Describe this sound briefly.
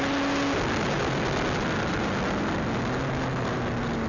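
Nissan Skyline turbocharged straight-six engine at full throttle on track.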